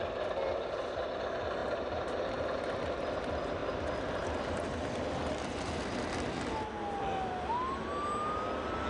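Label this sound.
siren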